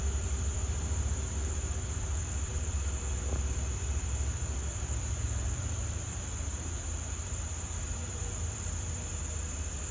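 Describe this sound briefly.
Steady high-pitched insect chorus over a low, steady rumble.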